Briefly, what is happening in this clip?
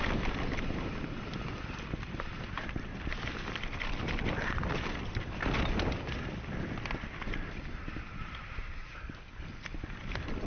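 Mountain bike descending a rough dirt trail at speed: wind rushing over the action camera's microphone, with tyre noise and constant rattles and knocks from the bike over roots and rocks.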